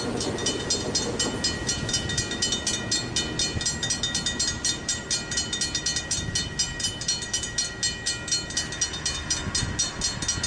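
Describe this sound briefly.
Railroad crossing bells, among them a RACO mechanical bell, ringing in fast, even strokes while the crossing gates rise after the train has cleared.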